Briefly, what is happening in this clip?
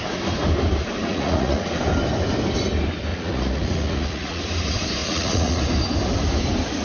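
Loaded freight cars of a mixed manifest train rolling past close by: a steady, loud rumble and rattle of steel wheels on the rail joints.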